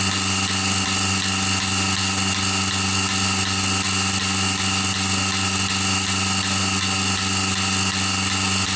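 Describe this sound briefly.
Portable cow-milking machine running: the vacuum pump's steady hum with the pulsator's regular clicking over it.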